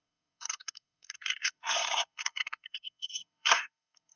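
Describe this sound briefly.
A cardstock book cover being handled and worked by hand: an irregular run of short crisp rustles, scrapes and clicks.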